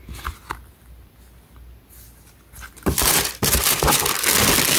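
Tissue paper in a cardboard shoe box rustling and crinkling loudly as a hand pushes it aside, starting about two and a half seconds in, after a few faint handling clicks.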